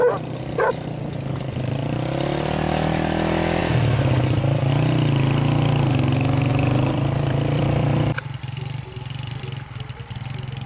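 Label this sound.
dog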